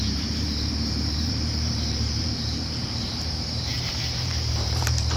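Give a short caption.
Night insect chorus of crickets.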